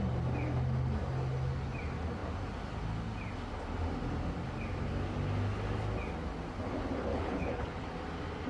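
Steady low hum inside a stationary Sapporo City 240-class streetcar, with a short high chirp repeating about every one and a half seconds.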